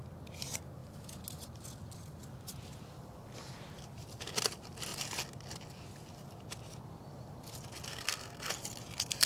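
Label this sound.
dry leaves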